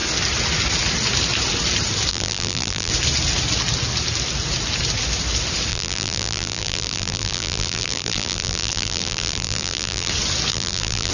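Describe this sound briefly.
Steady rain falling in a storm: an even, high hiss of many drops with countless single drop ticks, and no let-up.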